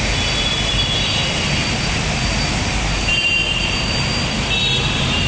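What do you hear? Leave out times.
Heavy rain and road traffic on a wet road: a steady rush of rain and tyres over a low rumble of engines, with short high-pitched tones here and there.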